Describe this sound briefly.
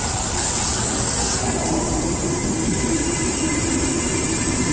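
Water running from an outdoor tap and splashing steadily.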